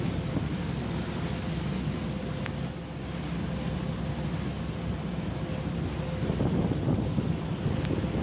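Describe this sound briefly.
Wind buffeting the microphone and water rushing past a moving yacht: a steady rush of noise, strongest in the low end, with a faint steady hum underneath.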